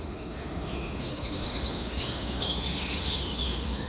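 Songbirds singing, with several high, quick trilling phrases overlapping one another.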